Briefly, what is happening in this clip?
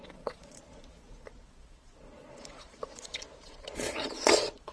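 Close-miked mukbang eating: biting and chewing of soft-boiled eggs and other food, with wet mouth clicks and bursts of chewing.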